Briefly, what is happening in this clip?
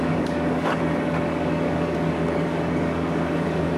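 Steady machine hum, like a motor or fan running, holding several even tones.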